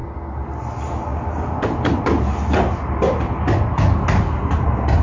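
Hands patting and pressing a thin, flexible decorative wall panel flat onto wet adhesive. The panel gives a series of irregular dull thumps and slaps, starting about two seconds in at roughly three a second.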